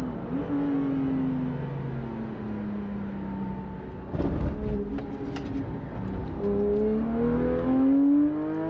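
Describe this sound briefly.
Modified Porsche 997 GT3 RS Mk2's naturally aspirated flat-six, heard from inside the cabin at full throttle on track. The engine pitch climbs hard through the gears with sudden drops at each upshift, and it falls away with quick throttle blips on the downshifts under braking.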